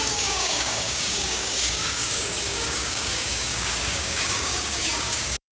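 Steady hissing background noise with faint, indistinct voices in it, cutting off suddenly near the end.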